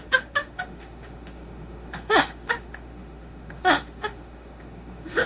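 A woman laughing: a quick run of short laughs, then three single bursts of laughter about a second and a half apart.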